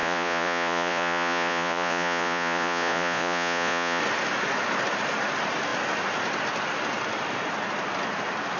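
Model trains running on metal track: a steady whirring hiss of wheels and motors with faint fine clicking of rail joints.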